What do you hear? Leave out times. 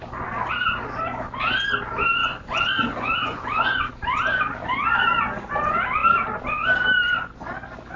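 A litter of bulldog puppies whimpering, with many short high-pitched cries overlapping all the way through. A faint steady hum runs underneath.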